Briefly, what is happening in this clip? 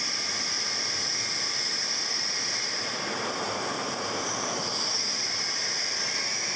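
E5 series Shinkansen train pulling into the platform.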